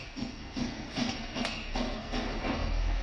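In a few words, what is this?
hammer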